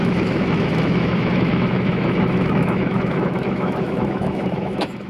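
An engine idling steadily, a low even hum that eases off a little about five seconds in.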